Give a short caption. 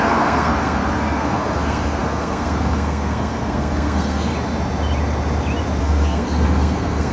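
Outdoor ambience: scattered short bird chirps over a steady low hum.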